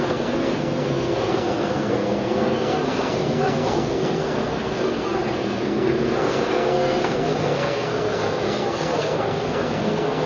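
Several winged sprintcar engines running flat out in a pack, their overlapping notes rising and falling in pitch as the cars go through the turns and down the straight.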